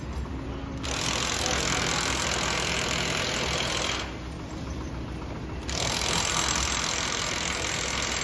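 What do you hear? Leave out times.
Heavy construction machinery, chiefly an excavator's diesel engine, running steadily with a low rumble under a wash of site and street noise.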